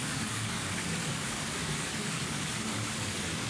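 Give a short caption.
Fountain water splashing steadily: thin jets from stone lion statues falling into a shallow basin.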